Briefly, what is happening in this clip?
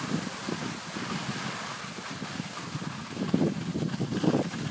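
Skis hissing over packed snow with wind rushing across the phone's microphone while skiing downhill.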